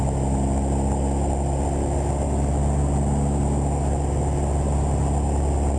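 Piper Archer's four-cylinder Lycoming O-360 engine held at a steady 2000 RPM for the pre-takeoff run-up, mixture full rich, heard from inside the cockpit as an even, muffled drone.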